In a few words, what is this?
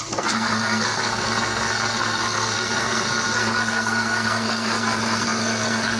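hydraulic pump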